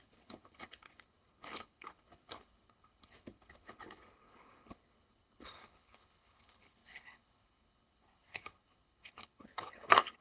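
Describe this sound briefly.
Hands rummaging among plastic makeup tubes, jars and paper sample packets in a plastic drawer organizer: scattered clicks and taps of plastic knocking together.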